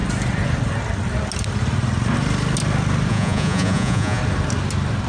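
A steady low rumble, swelling in the middle, with a few sharp clicks of metal tongs against the bars of a charcoal grill as pork slices are turned.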